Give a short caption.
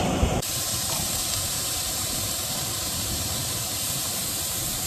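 Slices of Canadian bacon sizzling and hissing in a hot steel skillet.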